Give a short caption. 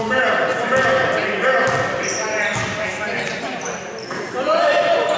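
A basketball being dribbled on a hardwood gym floor during play, with voices calling and talking, echoing in a large gymnasium.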